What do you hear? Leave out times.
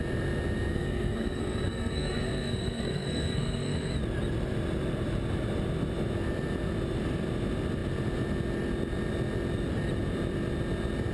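Honda VFR800 motorcycle's V4 engine running at speed over heavy wind and tyre roar.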